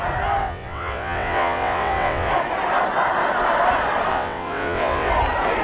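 A large outdoor rally crowd, heard faintly: a steady hubbub of many voices with scattered calls rising out of it.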